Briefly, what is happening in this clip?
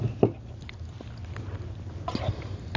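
A spatula scraping and knocking against a nonstick electric skillet as cooked chicken is scooped out onto a serving plate.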